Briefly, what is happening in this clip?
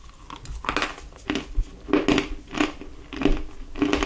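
Crunching and chewing of dry edible clay close to the microphone: many crisp crunches in quick, uneven succession, coming in denser clusters with quieter stretches between.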